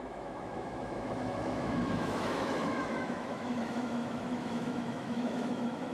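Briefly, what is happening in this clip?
An Avanti West Coast Class 390 Pendolino electric train passing close at speed.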